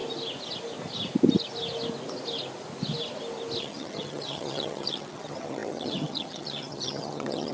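Small birds chirping, a steady run of quick, short high notes. A few low thumps break in, the loudest about one and a half seconds in.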